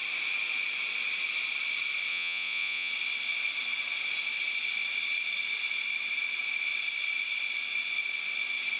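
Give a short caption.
Steady high-pitched whine of an aircraft engine, holding one pitch without change.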